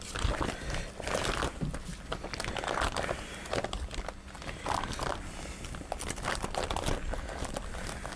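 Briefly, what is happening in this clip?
Irregular crinkling and rustling of plastic as a trading card is handled and slid into the plastic sleeve pages of a card binder.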